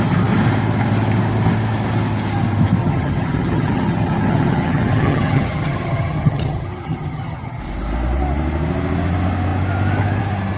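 A vehicle engine running steadily; its pitch dips and climbs again around seven and a half seconds in. A sharp knock sounds about two and a half seconds in and again about six seconds in.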